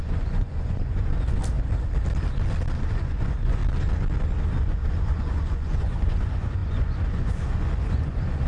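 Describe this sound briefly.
Loud, steady low rumble of wind buffeting the microphone, with no distinct engine note.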